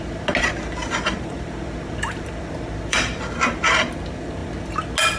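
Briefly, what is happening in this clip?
Metal ladle clinking against the rim of a pressure-cooker pot and a basin as fat is skimmed off beef broth, with a little liquid being ladled. The clinks come at irregular intervals.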